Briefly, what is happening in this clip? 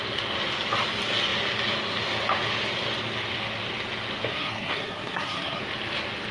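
Sliced onions and chopped tomatoes frying with a steady sizzle in a pan, stirred with a wooden spatula that knocks and scrapes against the pan several times.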